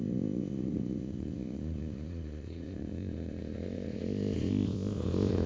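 A motorcycle engine approaching and passing close by, growing louder toward the end, its pitch gliding as it goes past. A steady low engine hum runs underneath.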